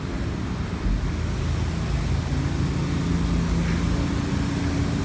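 Vehicle engine running steadily under city street noise, a low hum that settles into a steady drone about one and a half seconds in.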